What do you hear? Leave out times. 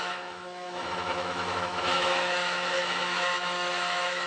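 Desktop CNC router's spindle motor running steadily while a 30-degree V-bit mills beech wood, with a steady whine under a rasping cutting noise.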